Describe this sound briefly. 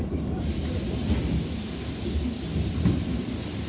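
Rumble and clatter of a narrow-gauge passenger carriage running along the track, heard from inside.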